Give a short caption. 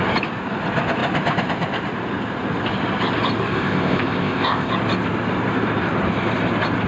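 Steady running noise and rail clatter from the WAGR Pm-class steam locomotive Pm706 and its train, heard from a car driving alongside, mixed with the car's own road noise.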